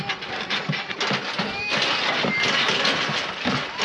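Cattle handling at a steel squeeze chute and headgate: many metal knocks and clanks as a cow is let out, mixed with cattle calls and hoof noise.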